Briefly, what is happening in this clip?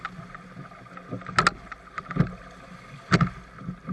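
Small sailboat crossing choppy water: a steady rushing of wind and water against the boat-mounted camera.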